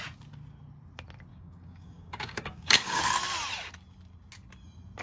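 Cordless DeWalt 1/2-inch impact wrench run in short bursts on a car's lug nuts to break them loose: one burst ends just after the start, and a second of about a second begins about three seconds in, its motor winding down with a falling whine as the trigger is let go.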